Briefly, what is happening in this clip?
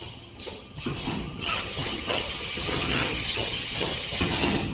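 Brother AML-430H automatic multiple-label sewing machine running.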